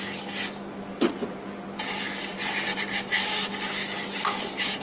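Wet swishing and scrubbing as water-based sanding sealer is worked liberally onto the wooden bowl on the lathe, under a steady low hum. Two sharp clicks, about a second in and near the end.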